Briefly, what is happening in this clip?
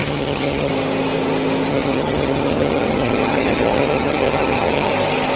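A small motor running steadily at an even pitch.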